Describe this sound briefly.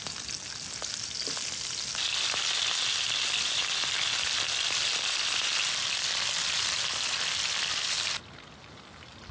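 Sliced onions and green peppers frying in hot oil in a pan over a campfire.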